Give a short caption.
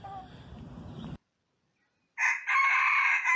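Several different roosters crowing one after another.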